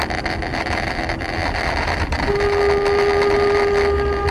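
Low road and engine rumble inside a moving car, then about halfway through a car horn sounds one long steady honk that carries on past the end.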